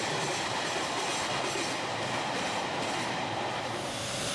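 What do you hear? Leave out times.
Freight train of container wagons passing at speed, the wheels clicking rapidly and continuously over the rail joints.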